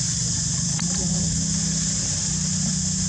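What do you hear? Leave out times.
Insects droning steadily at a high pitch, with a low steady hum underneath and a few sharp clicks.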